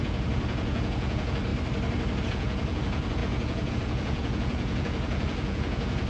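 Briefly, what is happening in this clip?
Steady machine hum, like a motor running continuously, holding several fixed low tones.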